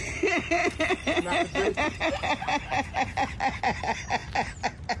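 A person's voice in quick, evenly repeated short syllables, about five a second, with no clear words.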